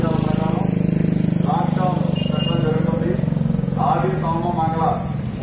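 A man's voice making an announcement in Telugu through a handheld microphone and loudspeaker, in short phrases with pauses. Underneath runs a loud, steady low drone of a vehicle engine idling, strongest in the first half.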